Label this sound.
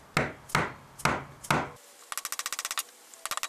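wooden handle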